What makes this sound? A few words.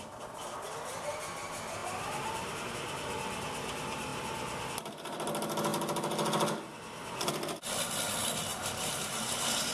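wood lathe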